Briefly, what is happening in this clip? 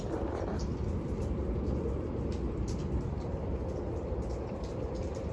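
Steady outdoor wind noise buffeting the microphone, with faint scattered ticks.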